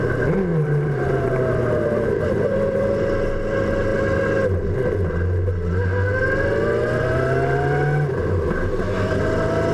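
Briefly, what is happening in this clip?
Sport motorcycle engine running under way, heard from close beside the rear footpeg, its pitch rising and falling over and over as the throttle opens and closes, with a few sharp brief dips.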